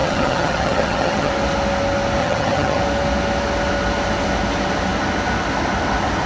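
Steady rumbling running noise inside a Tohoku Shinkansen passenger car as the train travels, with a thin steady whine that fades out about four and a half seconds in.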